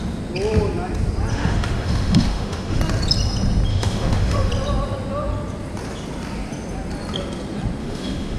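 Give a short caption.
Echoing badminton-hall sound: shoes squeaking on the wooden court floor, rackets striking shuttlecocks in scattered sharp clicks, and players' voices in the background.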